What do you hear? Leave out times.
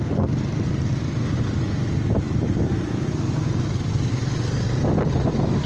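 Motorcycle engine running steadily under way in traffic, with wind buffeting the phone's microphone and the sound of passing cars and motorbikes.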